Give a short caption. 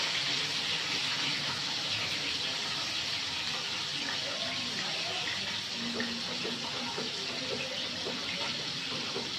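Coconut milk boiling in a wide metal pan, a steady hiss of bubbling.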